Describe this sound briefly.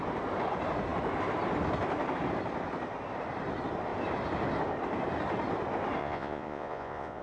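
Passenger train coaches passing close at speed.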